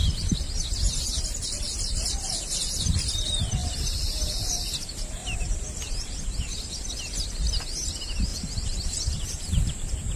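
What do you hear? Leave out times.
Wild birds chirping and trilling in many short calls over a steady high-pitched hiss.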